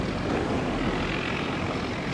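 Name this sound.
boat engine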